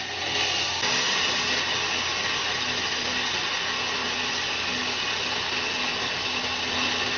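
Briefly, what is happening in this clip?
Band saw running and cutting through blocks of wood, a steady sawing noise with brief dips in level now and then.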